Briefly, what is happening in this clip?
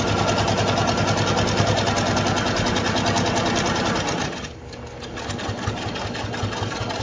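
Domestic electric sewing machine stitching through layered fabric.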